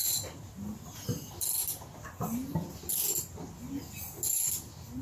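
A socket wrench on the flywheel nut of a Mercury Optimax outboard cranking the engine over by hand, with four short bursts of rasping clicks at even spacing, about one every second and a half. The engine is being turned with its spark plugs out to spread storage oil over the cylinder walls.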